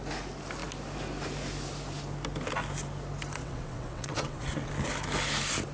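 Handling noise: scattered rustles and soft clicks, bunching up about two and a half seconds in and again near the end, over a faint steady low hum.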